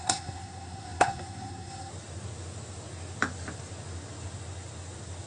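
Cumin seeds sizzling in hot oil in an earthenware pot, with a few sharp crackles or clicks over the steady sizzle.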